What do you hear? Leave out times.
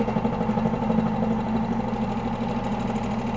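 Home-style serger (overlock sewing machine) running steadily at speed, stitching an overlocked seam that joins the beanie's panels.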